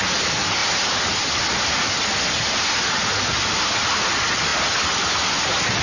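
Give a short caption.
Loud, steady hiss like TV static, strongest in the high range, with a rougher low rumble underneath.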